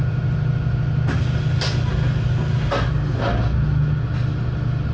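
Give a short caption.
Wright Streetlite single-deck bus's engine running with a steady low drone.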